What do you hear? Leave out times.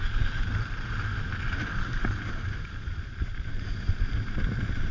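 Wind rushing over a GoPro Hero3 camera's microphone, a steady low rumble, with skis hissing over the snow on a downhill run.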